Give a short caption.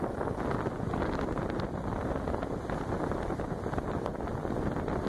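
Alugen 6K-I ST evaporative air cooler's fan blowing steadily, its airflow rushing over the microphone as an even, unbroken wind noise.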